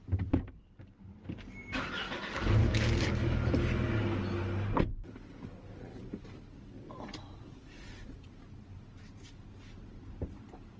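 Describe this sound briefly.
Car doors being opened and shut while a sleeping baby is lifted out of the back seat: several sharp thumps.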